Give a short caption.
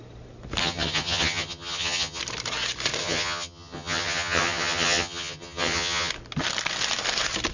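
Clear plastic bags around plastic model kit runners crinkling as they are handled.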